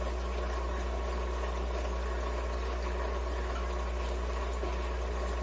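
Steady low hum with a faint hiss, unchanging throughout: the background noise of the recording.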